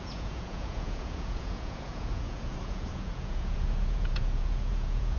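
Steady outdoor hiss of wind and rustling foliage, with a low rumble of wind on the microphone growing stronger in the second half. Two faint short high chirps, one just after the start and one about four seconds in.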